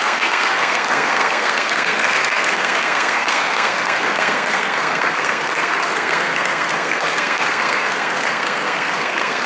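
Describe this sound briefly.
Audience applauding steadily after an orchestral performance.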